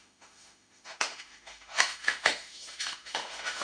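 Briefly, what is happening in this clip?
Small cardboard product box being opened and a cosmetic jar slid out.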